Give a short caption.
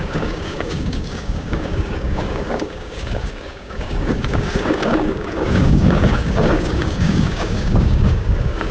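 Mountain bike rolling down a rough dirt and rock trail: tyres crunching over the ground with frequent knocks and rattles from the bike, under wind rushing over the camera microphone.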